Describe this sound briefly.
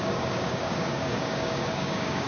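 Cooling fans of rack-mounted network switches and routers running, a steady whir with a few faint whining tones held over the hiss.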